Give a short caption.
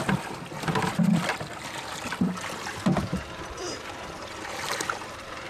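Live pilchards being shaken out of a cast net into a bucket on a boat deck: a string of sharp rustles, thumps and splashes from the net and the flapping baitfish, over a steady wash of water.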